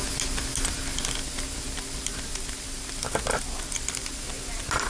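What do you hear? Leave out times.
Small plastic toy parts clicking and tapping as they are handled, pulled apart and fitted together.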